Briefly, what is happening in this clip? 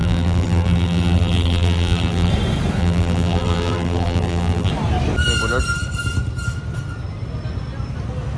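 Street traffic: a steady low rumble of passing vehicles with horns tooting again and again.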